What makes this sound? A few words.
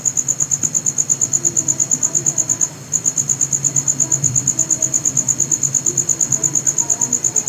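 insect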